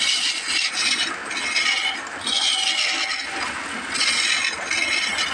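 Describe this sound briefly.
Wood lathe running while a hand-held turning tool cuts the spinning wooden blank, a harsh scraping cut with shavings flying off.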